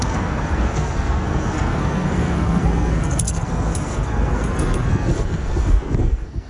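Light metallic clinking and jingling from a spinner lure and tackle as a hooked smallmouth bass is swung up the bank on the line, over a steady low rumble that drops away near the end.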